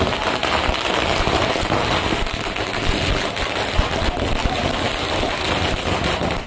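A string of firecrackers going off in a rapid, continuous run of sharp bangs and crackles.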